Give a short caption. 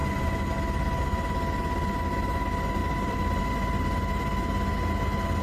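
Helicopter in flight, heard from inside the cabin: a steady rumble of rotor and engine noise with constant high whining tones.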